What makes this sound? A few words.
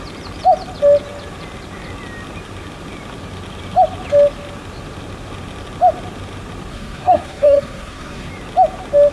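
cuckoo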